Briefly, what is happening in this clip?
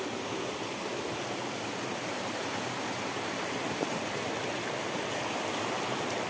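Mountain waterfall rushing.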